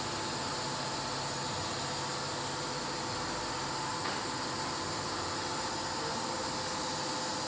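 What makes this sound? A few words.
sawmill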